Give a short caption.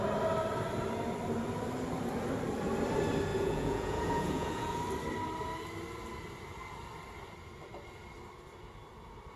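Stuttgart S-Bahn electric multiple unit pulling away.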